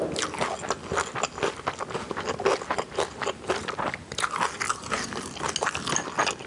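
Close-miked chewing of sliced pigs' feet and crisp raw vegetables: wet, crunchy bites and crackles in a quick, uneven rhythm.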